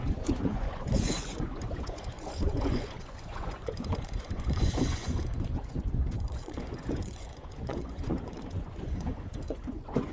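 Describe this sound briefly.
Wind buffeting the microphone and water slapping against a small boat.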